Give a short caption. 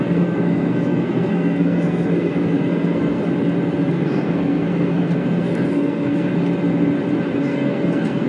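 Steady cabin noise inside an Airbus A320 in descent: the rush of airflow over the fuselage with the jet engines' hum and a few held tones over it.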